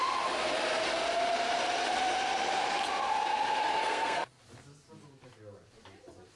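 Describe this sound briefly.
A train passing close by: a loud, steady rush with a whine in it that rises slowly in pitch.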